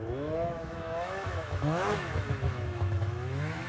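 Snowmobile engine revving up and down as the sled rides through deep snow, its pitch rising and falling several times, with a sharp rise and drop about halfway through as it passes close and pulls away.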